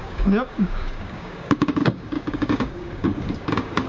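Short clicks and knocks of mugs and crockery being handled in a sailboat's galley, in two quick clusters: about two seconds in and again near the end.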